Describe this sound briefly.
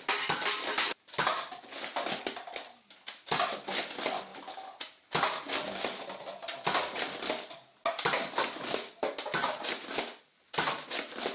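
Buzz Bee Air Warriors Thermal Hunter foam-dart blaster being worked and fired again and again.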